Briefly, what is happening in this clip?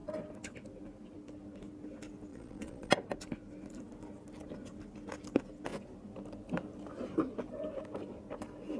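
Close-miked eating of biryani by hand: chewing with wet mouth clicks and smacks, and fingers mixing rice on a plate.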